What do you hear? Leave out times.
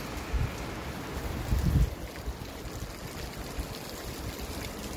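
Heavy rain falling on a wet, puddled street, a steady even hiss.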